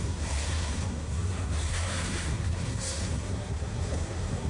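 Covered hopper cars of a freight train rolling past close by: a steady low rumble of steel wheels on the rails, with a few short bursts of higher hiss.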